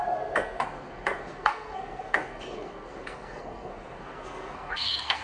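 Table tennis rally: the celluloid ball clicks sharply off the paddles and the table about every half second. There is a short lull a little past the middle, then the clicks start again near the end.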